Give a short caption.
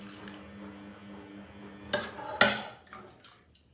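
A metal ladle clinking against a stainless-steel saucepan and glass bowls, about eight sharp clinks, as warm milk for homemade raib is scooped and poured into the bowls with soft liquid splashing.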